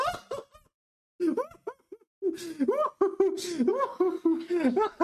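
A man laughing: a short laugh at the start, a brief pause, then long, continuous laughter from about one and a half seconds in.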